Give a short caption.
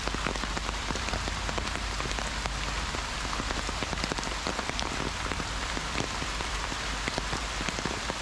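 Heavy rain falling on an umbrella: a dense, steady patter of countless drops, with a steady low rumble underneath.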